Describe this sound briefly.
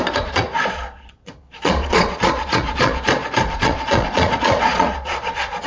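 A quick run of light mallet taps on wood.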